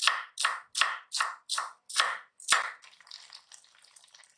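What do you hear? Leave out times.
A knife chopping on a wooden cutting board.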